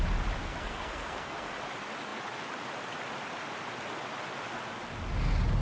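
River rapids rushing: a steady hiss of moving water. A deep rumble fades out in the first second and swells up again about five seconds in.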